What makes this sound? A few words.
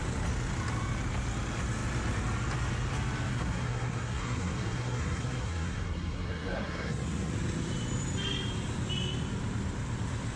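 motorcycle engine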